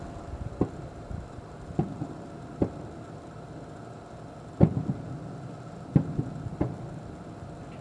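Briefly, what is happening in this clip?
Distant aerial fireworks shells bursting.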